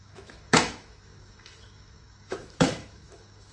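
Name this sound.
plastic bottle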